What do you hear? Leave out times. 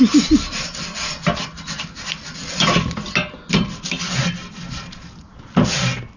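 Nylon-bristle grill brush with a metal scraper blade scraping back and forth across hot cast iron grill grates, clearing burnt-on food in a series of irregular rasping strokes.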